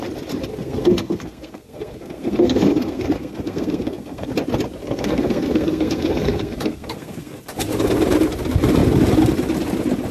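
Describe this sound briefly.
Domestic pigeons cooing continuously, several at once, swelling and falling, with wing flaps and a few sharp taps as they crowd and peck at corn held in a hand.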